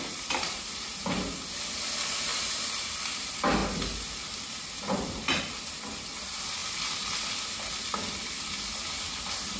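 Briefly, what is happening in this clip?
Sliced onion frying in hot oil in a skillet: a steady sizzle.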